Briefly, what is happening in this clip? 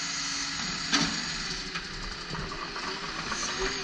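Side-loading garbage truck's automated arm lifting and emptying a wheelie bin: a steady hydraulic whine and wavering machine hum over the running truck engine.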